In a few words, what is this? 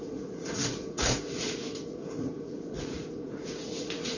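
board handling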